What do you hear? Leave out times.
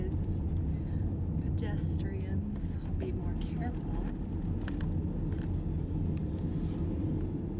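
Car interior road noise while driving: a steady low rumble of engine and tyres, with a few brief rattling clicks scattered through.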